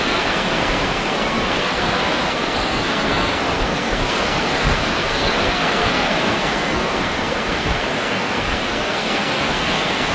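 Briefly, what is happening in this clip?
Surf breaking along a beach with wind buffeting the microphone: a steady rushing noise with an uneven low rumble.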